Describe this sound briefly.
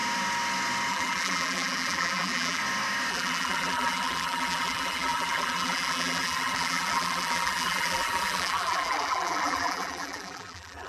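An 18.5 kW disc (Tesla-type) sand pump running steadily under load with a whine of several fixed tones as it pumps sand-and-water slurry.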